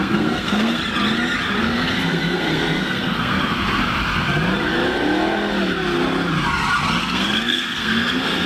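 Drift cars sliding, their engines revving up and falling back several times while the tyres squeal continuously.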